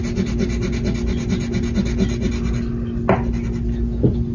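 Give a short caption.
Wax crayon scribbling on paper, rapid back-and-forth strokes as a large area is filled in with light pressure.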